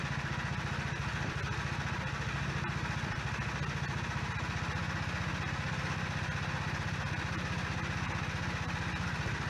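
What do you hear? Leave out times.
Gravely Custom Convertible L8 walk-behind tractor's 7.6 HP engine running steadily at a constant speed, on a freshly installed carburetor with its governor bell crank adjusted to cure a high-revving problem.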